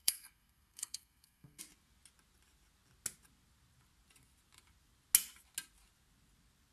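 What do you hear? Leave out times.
Side cutters snipping plastic model-kit parts off their sprue.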